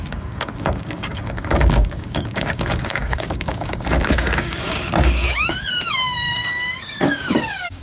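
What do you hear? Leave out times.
A key ring jangling and a key clicking in a deadbolt lock as it is worked, with sharp metallic clicks scattered throughout.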